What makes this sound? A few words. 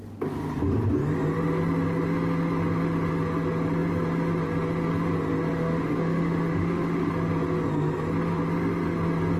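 blender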